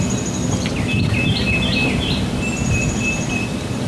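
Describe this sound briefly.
Songbirds calling over and over.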